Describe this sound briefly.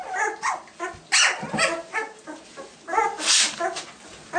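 A litter of two-week-old English setter puppies whimpering and squeaking.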